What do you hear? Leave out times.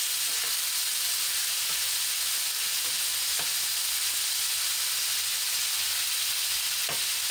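Marinated chicken thigh pieces sizzling steadily in an uncovered nonstick frying pan over a high gas flame, frying dry rather than stewing in their own juices. A metal spatula scrapes and taps the pan as the pieces are turned.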